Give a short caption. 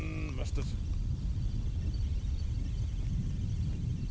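Strong wind buffeting the microphone, a steady low rumble throughout.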